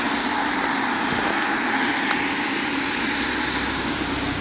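Steady hum of distant traffic, with a deeper low rumble building from about halfway through.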